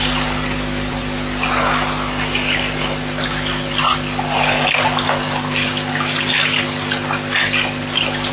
Nkorho Bush Lodge, Sabi Sand Game Reserve, Jackals sounds at night
Jackal sounds at Nkorho Bush Lodge at night.
18 May 2007, ~18:00